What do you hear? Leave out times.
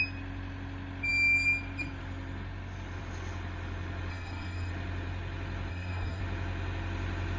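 JCB 3CX backhoe loader's diesel engine running steadily while the backhoe arm is worked on the hydraulics.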